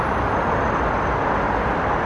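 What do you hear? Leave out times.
Busy street traffic noise: a steady, even wash of passing cars and engines.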